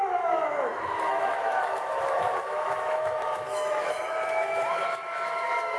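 Crowd of wrestling fans yelling and cheering: many voices overlap, several falling in pitch at first and others drawn out and held.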